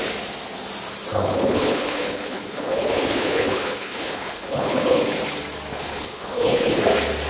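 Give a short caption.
High-pressure water spraying from a pressure-washer wand as it sweeps back and forth across a wet rug.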